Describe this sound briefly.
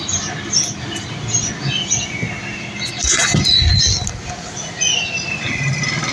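Small birds chirping in the background.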